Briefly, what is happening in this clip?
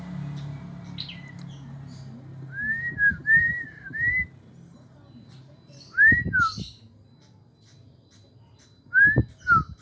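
Caged prenjak pala merah dada abu-abu, a small red-headed, grey-breasted songbird, singing.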